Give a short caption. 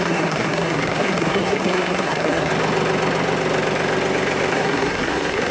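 Kubota KL30 tractor's diesel engine idling steadily.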